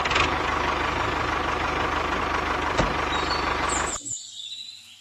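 Small electric gear motor of a toy tractor whirring steadily as it drives, with one click about three seconds in; the sound cuts off suddenly about four seconds in.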